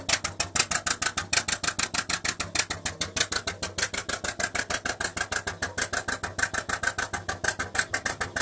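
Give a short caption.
Gardner two-cylinder engine driving the fog horn's air compressor, running steadily with an even, rapid beat.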